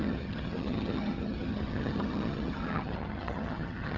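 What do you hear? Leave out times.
Mountain bike rolling fast down a dirt and gravel trail: knobby tyres crunching over stones and the bike rattling over bumps.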